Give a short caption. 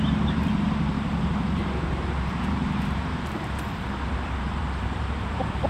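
Roosters and hens calling, with crowing and clucking.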